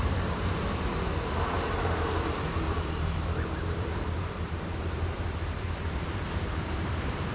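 Small FPV cinewhoop drone's motors and ducted propellers spinning at idle while the drone sits on the ground, giving a steady, even buzz.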